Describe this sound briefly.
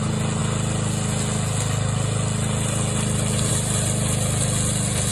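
Remote-controlled tracked mower's engine running steadily under load as the machine drives and cuts through tall grass and reeds.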